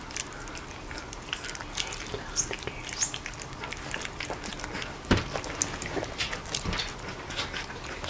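Two-week-old Bernese mountain dog puppies mouthing and sucking at each other: soft wet smacking clicks, with a few brief high squeaks.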